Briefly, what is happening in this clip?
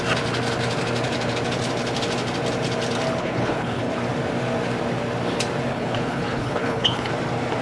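Steady electrical hum of convenience-store appliances.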